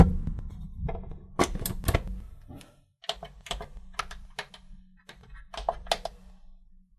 The sound of pressing buttons on an old cassette player
Casette, Click